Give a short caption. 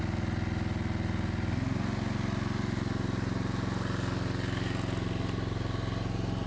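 A newly installed Kohler Command Pro CV224 single-cylinder mower engine fires at once and runs steadily.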